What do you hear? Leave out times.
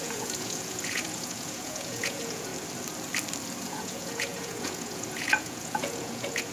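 Chopped garlic and mint sizzling in hot oil in a frying pan while a wooden spoon stirs them.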